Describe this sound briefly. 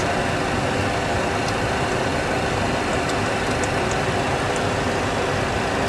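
Steady cockpit background hum of a Boeing 737 Classic flight simulator in flight: the simulated engine and airflow sound.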